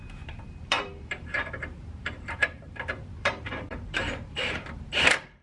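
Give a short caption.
Hand tools clicking and clinking against steel suspension parts as a lower control arm's ball joint is fitted into the steering knuckle, with stretches of rapid ratchet-like clicking.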